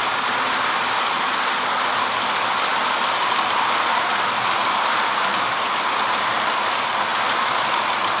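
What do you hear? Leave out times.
OO gauge model train running along the track: a steady whirr of the locomotive's motor and the wheels rolling on the rails.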